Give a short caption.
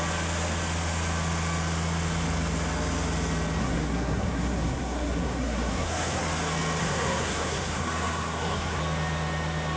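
A motor vehicle engine running steadily near idle.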